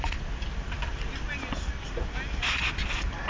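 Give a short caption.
Steady low rumble of a sportfishing boat under way, with wind on the microphone.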